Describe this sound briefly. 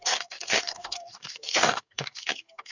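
Foil wrapper of a trading-card pack crinkling and tearing as it is ripped open.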